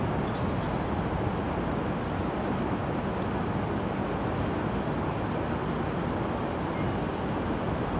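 Steady rushing noise with no clear pitch or rhythm. A brief low thump comes right at the start.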